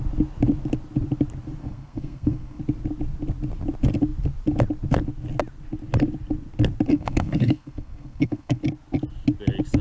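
Handling noise from an action camera being fitted into its case or mount right at the microphone: irregular clicks, knocks and rubbing, over a low rumble.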